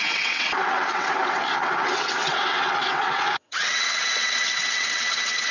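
Silvercrest SSMS 600 W hand blender's motor running, first with the chopper attachment working food in its bowl. After a brief cut about three and a half seconds in, the blending stick runs in the tall beaker with a steady high whine, which drops out near the end while the motor noise carries on.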